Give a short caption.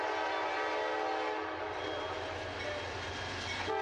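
Diesel locomotive air horn sounding for a grade crossing.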